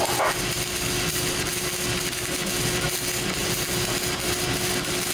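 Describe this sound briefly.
Electric arc welding: a steady crackling hiss from the arc, over a constant hum, running without a break.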